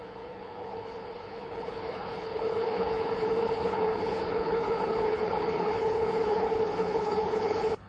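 A train running past on the line, a steady rumbling hum that grows louder about two seconds in and cuts off sharply near the end.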